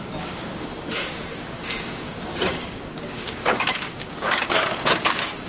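Vending machine at work as a pack of rice is bought: scattered mechanical clicks, then a dense run of clicks and clacks in the second half as the machine dispenses. A steady low hum runs underneath.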